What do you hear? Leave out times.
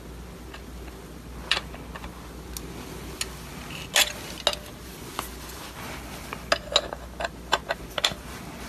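Scattered, irregular sharp metal clicks and knocks from handling a Kral Puncher Breaker PCP air rifle's valve assembly and a 13 mm open-end wrench on a wooden workbench, as the loosened valve is unscrewed from the air reservoir.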